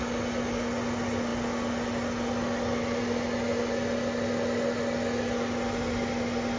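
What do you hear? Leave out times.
A 2200 W hair dryer running steadily with a constant hum while it draws about 2.5 kW, a heavy load on a 24 V LiFePO4 battery bank through a hybrid inverter.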